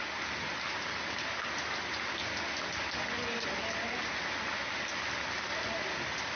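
Steady, even background hiss with scattered faint ticks and no speech.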